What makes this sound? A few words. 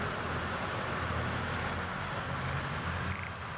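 diesel railcar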